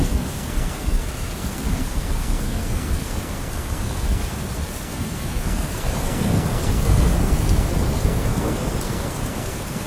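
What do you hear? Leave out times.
Thunderstorm: steady rain with rolling thunder.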